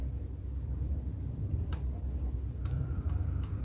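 A handful of faint clicks from the NanoVNA analyser's jog switch as the marker is stepped along the sweep, starting about two seconds in, over a low steady hum.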